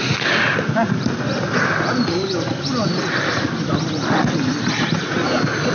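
Distant shouts and calls of players during a football game, with a few sharp thuds of the ball being kicked, the loudest about four and a half seconds in.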